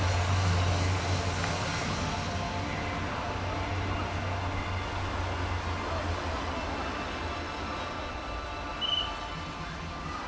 Rijeka, OS NT, Football for park